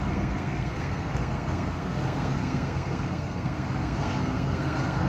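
Ashok Leyland lorry's diesel engine running steadily as the truck drives slowly past, laden with a tracked excavator on its low-bed trailer.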